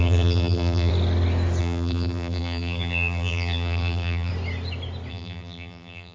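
Songbirds singing many short chirps and warbles over a steady low hum, all fading out gradually.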